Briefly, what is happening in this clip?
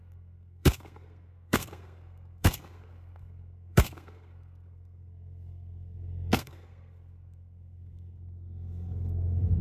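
Six shots from an M12AR 12-gauge semi-automatic shotgun.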